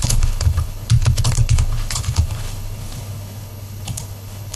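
Computer keyboard typing: a quick run of keystrokes over the first two seconds or so, then a few single clicks near the end.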